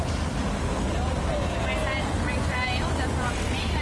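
Outdoor street ambience: passers-by talking close by over a steady low rumble. The voices come in bursts through the second half.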